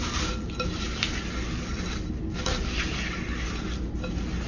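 Spatula stirring crunchy fried chow mein noodles into melted almond bark in a glass bowl: a soft, continuous rustling and scraping with a few light clicks.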